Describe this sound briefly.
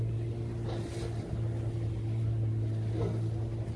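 Outboard motor of a wooden fishing canoe running at a steady speed with an even, unchanging hum, with water splashing against the hull now and then.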